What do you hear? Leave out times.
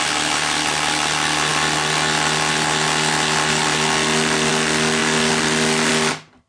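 Milwaukee M18 Fuel 2853-20 impact driver, fitted with a half-inch anvil, hammering steadily as it drives a 6-inch lag screw into a wooden stump.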